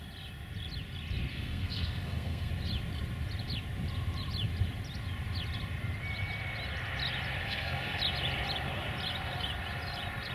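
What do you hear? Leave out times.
Outdoor birdsong, many short quick chirps from several birds, over a low steady rumble.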